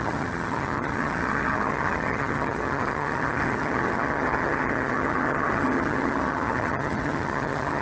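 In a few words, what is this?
ambient noise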